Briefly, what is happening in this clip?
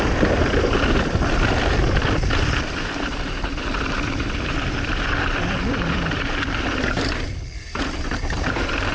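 Mountain bike riding down a trail on a body-mounted action camera: wind rushing over the microphone mixed with tyre and bike noise.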